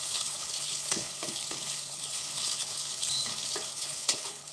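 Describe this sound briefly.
Shredded cabbage sizzling in a frying pan while a spatula stirs it.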